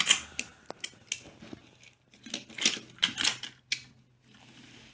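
Small die-cast toy cars clicking and knocking against each other and on a wooden floor as a child's hand pushes them: an irregular run of sharp clicks and knocks, thickest about halfway through.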